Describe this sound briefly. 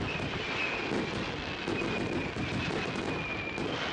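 Fireworks display: a dense run of shell bursts and crackling bangs, one after another.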